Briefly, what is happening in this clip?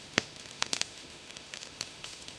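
Open wood campfire crackling: irregular sharp pops over a faint hiss.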